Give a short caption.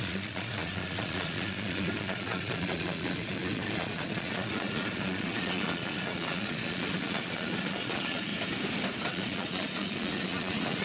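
Passenger coaches of a Pakistan Railways train rolling past close by, the wheels clattering steadily over the rail joints in a continuous run of clicks.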